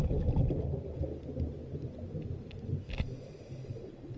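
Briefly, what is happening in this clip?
Underwater sound heard through a camera housing.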